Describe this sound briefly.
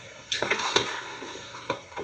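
A metal ladle stirring chicken and chopped tomatoes in an aluminium pot.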